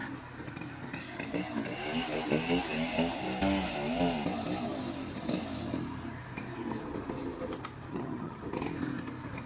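Two-stroke chainsaw running and cutting into a rubber tree, its engine pitch rising and falling repeatedly as the load changes.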